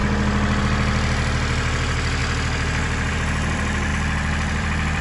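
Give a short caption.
Perkins diesel engine of a Mosa GE 35 PSX super-silenced generator set running steadily at constant speed with its canopy lid open.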